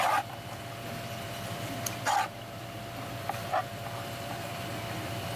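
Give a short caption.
Steady machine hum with a faint steady tone above it, and a handful of soft knocks as pieces of raw conch meat are handled on a plastic cutting board.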